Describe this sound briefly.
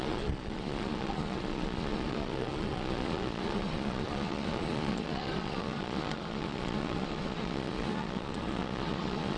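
Inside a 2011 Gillig Advantage transit bus under way: the engine and driveline hum steadily under road noise.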